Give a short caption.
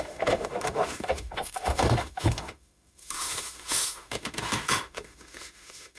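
Cardstock and a cutting die in its plate sandwich being handled and run through a die-cutting machine.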